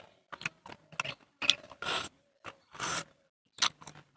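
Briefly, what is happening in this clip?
Eating by hand: fingers mixing rice with chicken curry on a plate give irregular short clicks and scraping, along with chewing.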